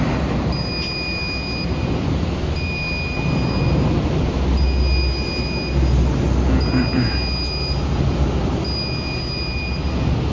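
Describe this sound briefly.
Linear-guide straight knife grinding machine running.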